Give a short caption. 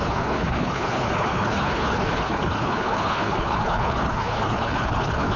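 Steady rushing noise of a vehicle on the move: tyre and wind noise, even throughout with no distinct events.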